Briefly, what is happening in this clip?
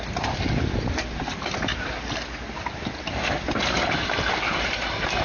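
Calves at an automatic ball drinker, with irregular knocks and clatter from hooves and from the floating balls being nosed down to reach the water, over a steady low rumble.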